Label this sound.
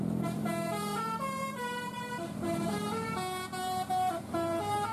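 bus horn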